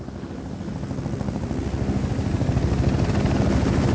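Helicopter rotor beating rapidly and evenly over a low engine hum, growing steadily louder.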